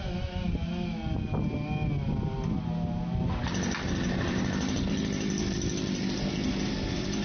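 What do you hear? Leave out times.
Small engine of a multi-tool pole chainsaw running steadily.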